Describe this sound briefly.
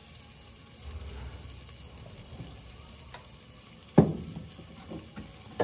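Onion, tomato and garlic masala sizzling as it fries in a clay handi, stirred with a wooden spoon.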